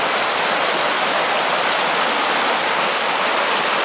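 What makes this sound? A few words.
stream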